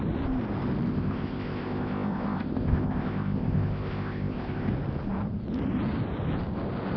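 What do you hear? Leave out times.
Jet ski running at speed over open water: a loud rush of wind and spray over the microphone, with the engine's drone underneath rising and falling in pitch as the throttle and waves change.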